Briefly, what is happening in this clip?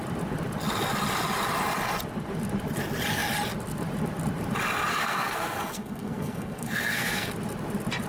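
Band saw running steadily, cutting through a wooden strip again and again.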